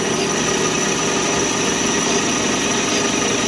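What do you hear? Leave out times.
Small metal lathe running under power, with a steady machine whine, while the tool takes a 20-thousandths cut on an aluminium wheel spacer and throws off long stringy chips.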